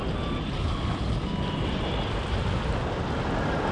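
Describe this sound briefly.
Wind rushing over the microphone in paraglider flight, with a flight variometer giving short repeated beeps at changing pitch, the vario's signal that the glider is climbing.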